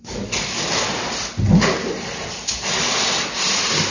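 Foam and cardboard packing rubbing and scraping as a TV is unpacked, in uneven bursts, with a knock about one and a half seconds in.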